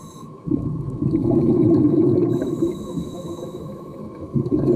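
Scuba diver breathing through a regulator underwater: a low bubbling rumble of exhaled air, a hiss of inhalation through the regulator about two and a half seconds in, then exhaled bubbles again near the end.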